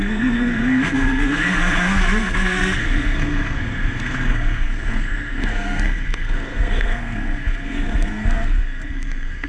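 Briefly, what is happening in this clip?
KTM SX 150 two-stroke single-cylinder motocross engine at race pace, heard from on board. It revs up and down again and again through the gears as the bike accelerates and backs off over the track.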